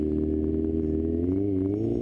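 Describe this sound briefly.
Honda CBR600F4i's inline-four engine running at steady, held revs under throttle.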